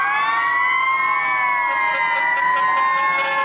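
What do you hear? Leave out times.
Sirens of several fire engines sounding together: slow rising and falling wails overlapping with fast yelps.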